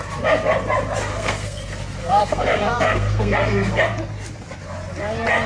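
A dog barking and yipping in short calls, with a few sharp knocks, the loudest near the end.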